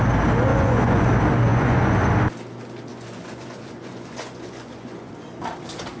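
Steady outdoor night ambience with a low hum, cut off abruptly about two seconds in. What follows is a quiet shop interior with a few faint clicks as a glass front door is pushed open near the end.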